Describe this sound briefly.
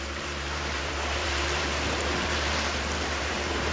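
Small fishing boat under way, its motor running at a steady cruising speed with a constant low drone. Water rushes past the hull underneath.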